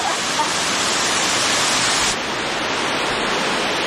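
A waterfall's falling water making a loud, steady, even rush.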